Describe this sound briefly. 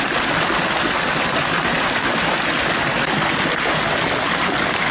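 Water running and trickling steadily, a constant splashing flow.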